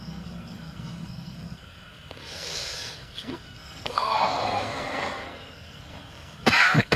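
A hoarse voice making coughing, wheezing cries, two loud ones with falling pitch near the end, after a couple of breathy whooshing hisses.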